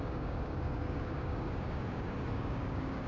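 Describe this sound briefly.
Formula Vee race car's 1200cc air-cooled Volkswagen flat-four running at high, nearly steady revs under heavy wind noise, heard onboard.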